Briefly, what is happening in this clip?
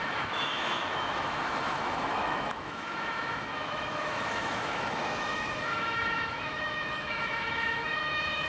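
Fire engine's two-tone siren, a high and a low tone alternating steadily, as the truck approaches.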